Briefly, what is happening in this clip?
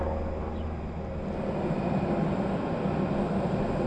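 Cessna 172 Skyhawk's piston engine and propeller droning steadily as the plane flies past.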